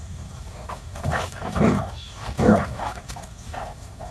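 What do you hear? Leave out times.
A Great Dane puppy and an adult Great Dane at rough play, giving a few short barks.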